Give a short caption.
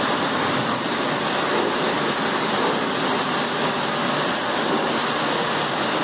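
Automatic car wash at work: water jets spraying over a car as the rotating brush gantry passes, a steady, even rush of water throughout.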